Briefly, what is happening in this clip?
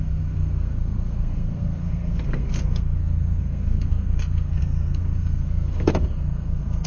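Chevrolet Cobalt SS's supercharged four-cylinder engine running at low speed, heard from inside the cabin as a steady low rumble.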